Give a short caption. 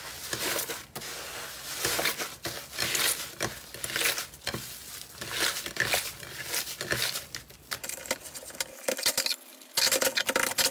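Hands kneading and pulling apart crumbly 'tofu dregs' slime: a dense run of crackling, tearing and squishing sounds.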